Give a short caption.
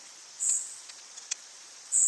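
Fledgling songbirds begging for food with thin, high call notes.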